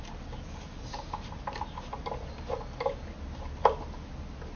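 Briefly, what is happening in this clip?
Irregular light wooden clicks and knocks as hands fit and tap the parts of a wooden lectern.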